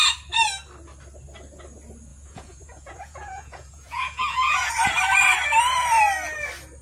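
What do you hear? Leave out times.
Chickens calling: roosters crowing and hens clucking.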